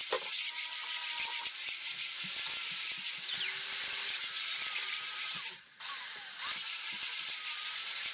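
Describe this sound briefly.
Angle grinder with a wire brush scrubbing rust and paint off an old steel bench vice: a steady high whine with a harsh scratching hiss.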